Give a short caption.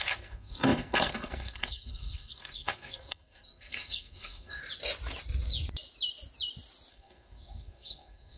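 An axe splitting firewood on a wooden chopping block.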